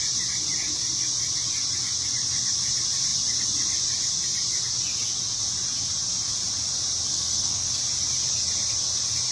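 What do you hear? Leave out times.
Steady high-pitched drone of an insect chorus, with a faint low rumble beneath.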